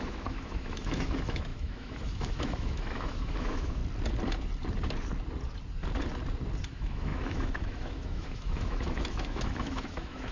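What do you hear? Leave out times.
Mountain bike riding fast down a rough trail: tyres running on dirt and rock, with frequent sharp knocks and rattles from the bike over bumps, over a steady low rumble.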